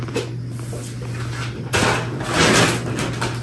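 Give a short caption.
Thin plastic packaging crinkling and rustling as it is handled, with many small crackles.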